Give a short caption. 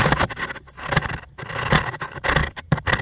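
Irregular bursts of scraping and rustling as people shift about in the seats of a parked microlight trike, with no engine running.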